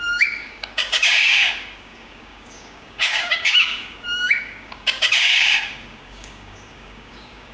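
Alexandrine parakeet giving harsh, agitated screeches in two bouts mixed with short rising whistles, then falling quiet about five and a half seconds in.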